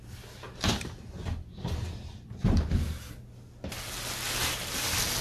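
A few dull knocks and bumps from a heavy massage chair being tipped and settled on its back wheels on a wood floor, the loudest about two and a half seconds in. A steady hiss starts suddenly about three and a half seconds in.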